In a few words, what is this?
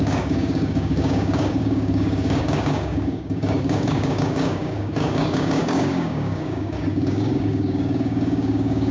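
ATV engine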